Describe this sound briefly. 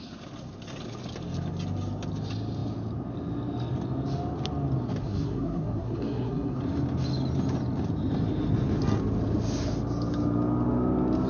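Car engine and road noise heard from inside the cabin while driving.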